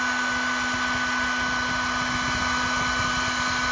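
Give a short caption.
Techno HD-II tabletop CNC router spindle running with a steady high whine while a single-flute O-flute bit routes a circle through clear acrylic sheet.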